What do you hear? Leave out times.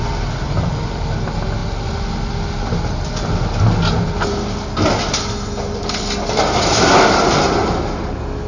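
Tracked hydraulic excavator with a demolition shear running, its engine and hydraulics holding a steady drone, while the jaws crush and tear concrete walls and sheet metal. Cracks and crashes of breaking masonry and falling debris break through several times.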